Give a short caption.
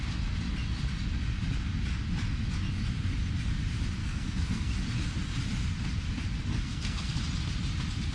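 Freight train of covered hopper cars rolling past close by: a steady, loud rumble of steel wheels on rail, unbroken throughout.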